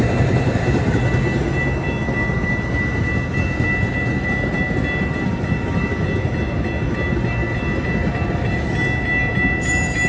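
Metra commuter train rolling over the tracks at a grade crossing, a steady low rumble of wheels on rail that eases slightly. A grade-crossing warning bell rings throughout as a steady high tone.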